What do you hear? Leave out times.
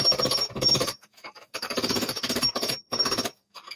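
Rapid metal-on-metal tapping in short bursts, with a thin high ring from the struck metal, as the quill return clock spring is driven out of its housing clamped in a vise.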